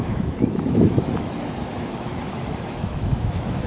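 Wind blowing across the camera microphone, an uneven low rumble.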